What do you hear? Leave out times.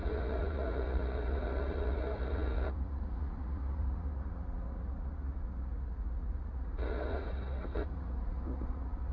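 Car engine idling, a steady low rumble inside the cabin, with indistinct voices talking over it for much of the time.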